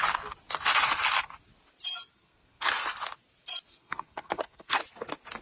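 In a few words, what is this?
pouring pellets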